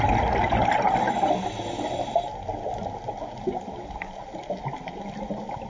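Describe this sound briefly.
Scuba diver breathing through a regulator underwater.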